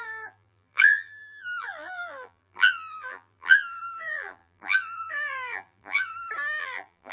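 Young husky puppy howling in a run of about eight short calls, roughly one a second, each starting high and sliding down in pitch.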